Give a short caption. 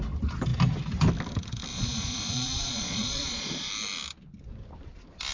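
Irregular knocks, clicks and rattles of gear being handled aboard a small fishing boat.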